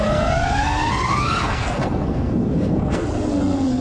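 FPV quadcopter's brushless motors and propellers whining, the pitch climbing under throttle for about a second and a half, then falling away as the throttle is cut; about half a second before the end the whine picks up and rises again. A steady rush of wind and prop wash on the onboard camera runs underneath.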